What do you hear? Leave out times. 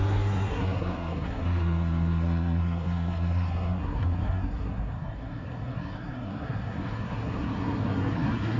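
Loaded diesel logging trucks driving past close by, one after another: a steady engine drone with tyre and road noise.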